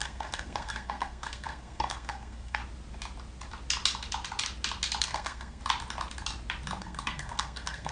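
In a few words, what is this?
buttons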